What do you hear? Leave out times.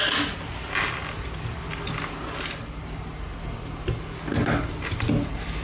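Scattered small clicks and taps of a smartphone's motherboard being set into and pressed down on its metal mid-frame by hand.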